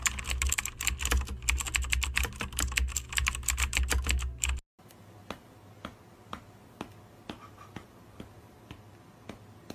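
Fast typing on a computer keyboard, a dense clatter of keystrokes over a low hum. About four and a half seconds in it cuts off suddenly and gives way to quieter, separate key clicks, roughly two a second.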